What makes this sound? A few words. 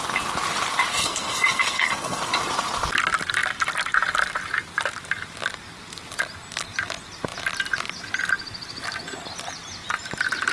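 stream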